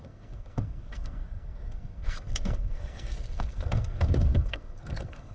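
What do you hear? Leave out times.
Minn Kota bow-mount trolling motor being pulled up and stowed: clicks and knocks from the mount.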